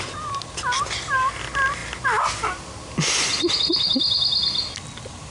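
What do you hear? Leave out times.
Wild turkey yelping.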